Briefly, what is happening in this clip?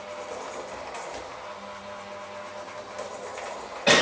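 Electric hand mixer running steadily, a motor whine with its beaters churning a thick mixture in a stainless steel bowl.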